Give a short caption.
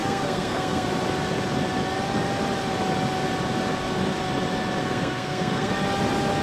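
Electric motor and propeller of a Bixler 3 RC plane, heard from the onboard camera: a steady whine whose pitch steps up and down several times with throttle changes, over a rush of air noise.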